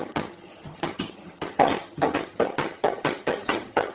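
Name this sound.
ball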